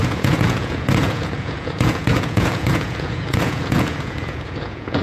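Aerial fireworks shells bursting in a quick, irregular run of sharp bangs that thins out in the last second or so.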